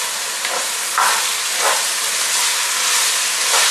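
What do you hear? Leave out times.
Chopped vegetables, red bell pepper and green onion, sizzling in hot oil in a pot as a spatula stirs them.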